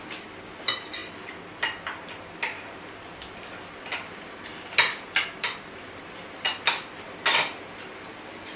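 Chopsticks and metal spoons clinking and scraping against plates and a baking tray during a meal: a dozen or so scattered short clinks, the loudest about halfway through and again near the end.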